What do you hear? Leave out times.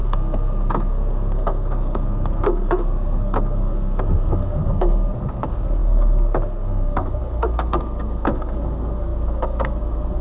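Rain falling on a car's windshield and roof, heard from inside the car: many separate sharp drop impacts over a steady low rumble.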